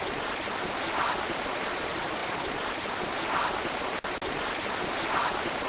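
Steady hiss of a recording's noise floor in a quiet room, with three faint soft sounds about two seconds apart. Two brief dropouts come near the end before the sound cuts off.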